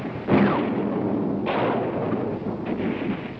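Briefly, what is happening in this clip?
Artillery fire and shell explosions.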